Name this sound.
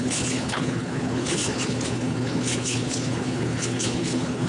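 vegetable peeler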